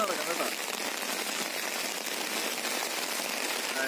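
Steady rain falling on an umbrella held overhead, an even hiss of drops on the canopy.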